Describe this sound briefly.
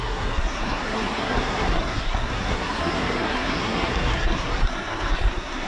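Outdoor field sound of emergency vehicles at the scene.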